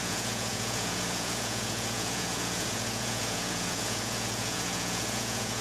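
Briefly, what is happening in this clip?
Arc welding setup running steadily while a tractor track roller is stick welded: a continuous machine hum under a constant hiss.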